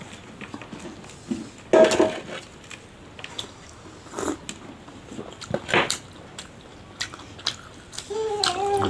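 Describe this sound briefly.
Crispy battered fried fritters (Meitei bora) being bitten and chewed: scattered crunches and chewing, three louder sharp crunches standing out.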